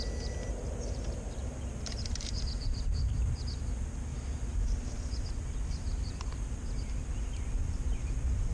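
Outdoor ambience: a low, uneven rumble of wind on the microphone, with small birds chirping now and then.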